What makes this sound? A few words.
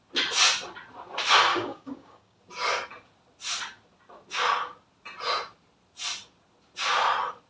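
breathing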